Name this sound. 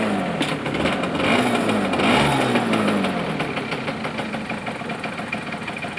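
car engine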